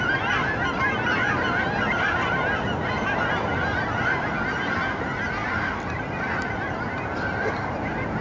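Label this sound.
bird flock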